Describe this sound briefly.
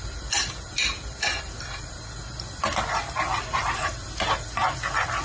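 A utensil stirring minced garlic in oil in a metal frying pan, tapping and scraping against the pan in scattered clusters of sharp clicks.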